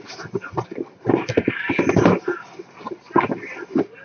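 Cardboard card boxes being handled and set down on a stack: a run of irregular light knocks and rustles, busiest in the middle.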